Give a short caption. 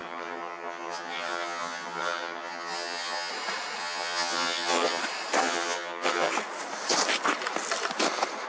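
Steady outdoor background hiss.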